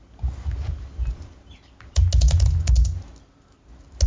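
Typing on a computer keyboard: a few light knocks about half a second in, then a quick run of keystrokes about two seconds in, lasting under a second, as a short chat message is typed.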